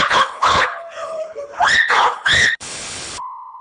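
A string of short, loud yelps, then, a little under three seconds in, a burst of TV static followed by the steady beep of a colour-bar test tone, which cuts off at the end.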